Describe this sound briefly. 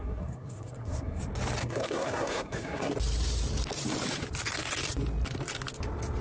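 Hands packing an order: rustling and scraping of shredded paper filler, tissue and satin scrunchies being handled in a gift box, in irregular bursts, and later a marker scratching on a paper card.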